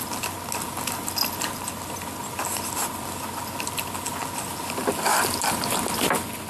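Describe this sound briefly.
Seven-week-old kitten eating wet food out of a small can: faint, scattered chewing and lapping clicks.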